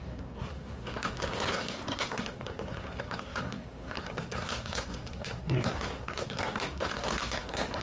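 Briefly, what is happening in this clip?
Foil snack bag crinkling and hard, crunchy corn snacks (Corn Nuts Crunch Mix) being chewed: clusters of rapid crisp crackles with short pauses between them.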